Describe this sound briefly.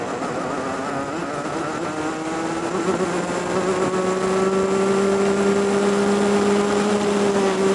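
Onboard sound of a DMAX racing kart's two-stroke engine at speed on a lap.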